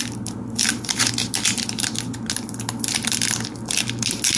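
Foil wrapper of an AEW Upper Deck Metal Universe trading card pack crinkling in a rapid, irregular string of sharp crackles as fingers work at its sealed top, a pack that is hard to open.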